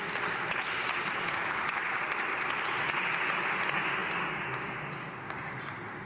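Audience applauding, a dense patter of clapping that starts abruptly, holds strong for about four seconds, then dies away.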